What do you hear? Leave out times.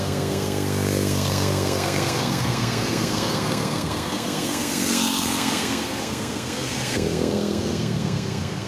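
Highway traffic, heavy trucks and motorcycles driving past one after another.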